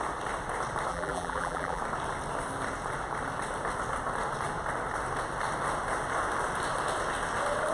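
Spectators applauding steadily, with a brief single tone near the end.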